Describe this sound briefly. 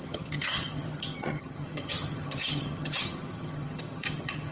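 Kitchen knife hacking peeled cassava into chunks over a stainless-steel plate.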